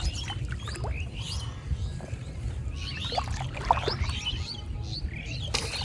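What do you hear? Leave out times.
Birds chirping, with many short calls scattered throughout, over a steady low rumble.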